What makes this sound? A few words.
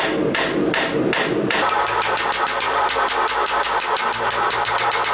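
hammer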